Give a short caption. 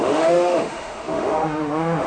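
13-horsepower high-pressure sewer jetter running under load.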